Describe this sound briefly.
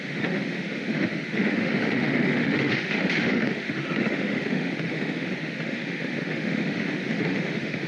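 Wind buffeting an outdoor nest camera's microphone: a steady rushing that swells and eases, with a few brief rustles or knocks.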